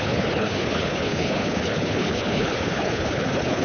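Small waterfall: white water tumbling over rocks, a loud, steady rush of falling water.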